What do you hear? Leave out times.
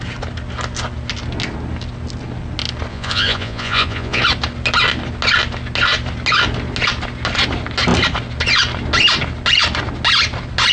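Cotton swab being pulled back and forth through the threaded bore of a small micrometer compensator nut in nitrile-gloved hands. A few light clicks and knocks come first.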